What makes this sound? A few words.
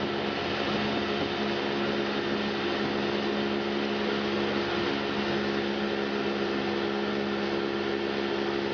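boat engine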